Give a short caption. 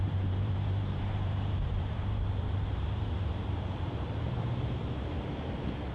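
Low, steady drone of an approaching Amtrak P42DC diesel locomotive still far down the line, under a haze of wind noise.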